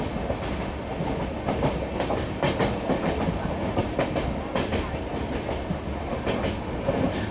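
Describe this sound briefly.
Train running along the track: a steady rumble of wheels on rails.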